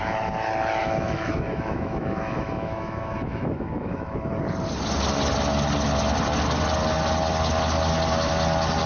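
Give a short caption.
Gyroplane's engine and pusher propeller running steadily as it takes off and climbs.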